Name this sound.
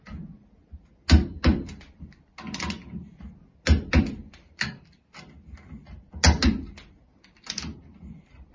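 torque wrench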